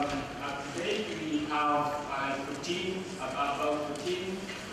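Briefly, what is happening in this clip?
Speech only: a man talking steadily into a lectern microphone.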